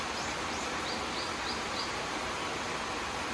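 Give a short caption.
Steady outdoor hiss of forest ambience.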